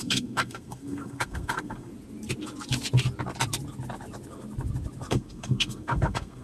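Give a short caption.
Screwdriver backing the screws out of a 24 V iMAX cordless-drill battery pack's plastic case, with the pack handled on the bench: faint, scattered small clicks and scrapes.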